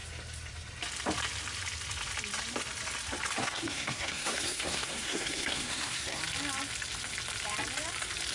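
Catfish frying in hot oil, a steady sizzle with frequent sharp pops and crackles. The sizzling comes in about a second in, after a low steady hum.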